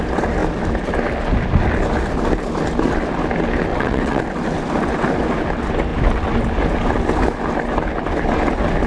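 Mountain bike tyres rolling over loose crushed-stone gravel: a steady, dense crunching and rattling with many small knocks, and wind rushing over the microphone.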